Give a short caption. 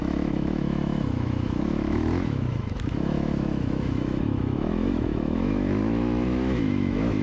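Yamaha YZ450FX single-cylinder four-stroke dirt bike engine running under way at low to moderate revs, recorded on the bike.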